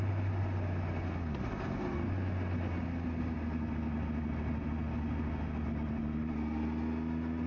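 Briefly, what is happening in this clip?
Suzuki GSX1300R Hayabusa's inline-four engine heard from the bike under way, its note rising steadily as it accelerates.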